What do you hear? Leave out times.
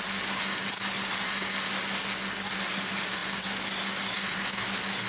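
Dendoumaru Beast Master 9000 ZB electric fishing reel in free spool as the rig drops to the bottom: the spool turning and line paying out, a faint steady whir with light scattered ticks over a constant low hum.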